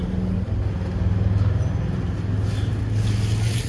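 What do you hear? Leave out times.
Motor vehicle engine running nearby, a low hum that shifts in pitch.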